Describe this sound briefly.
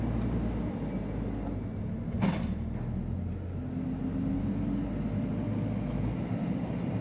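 Hidromek backhoe loader's diesel engine running and changing pitch as the machine drives and works dirt with its front bucket.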